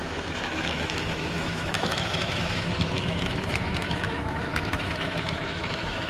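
Small electric motor of an OO-gauge model tram layout running steadily with a low hum, with scattered light clicks from wheels on the model track, one sharper click about one and a half seconds in.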